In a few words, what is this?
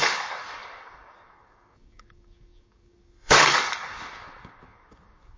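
rifle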